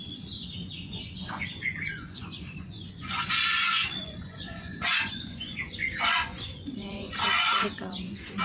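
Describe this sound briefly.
Milk squirting into a pail as a cow is hand-milked with one hand.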